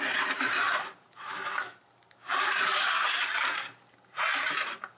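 Plastic base of a toy basketball backboard sliding and scraping across a wooden tabletop as it is turned, in four rough rubbing strokes of different lengths, the longest about a second.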